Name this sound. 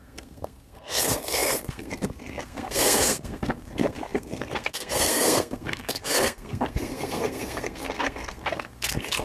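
noodle slurping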